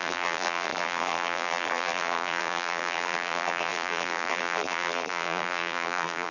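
Audience applauding loudly, a dense clatter of many hands clapping that dies away about six seconds in.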